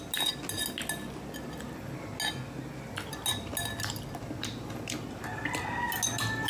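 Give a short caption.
Metal chopsticks clinking and scraping against a ceramic bowl in quick runs of taps, scooping out the last of the sauce.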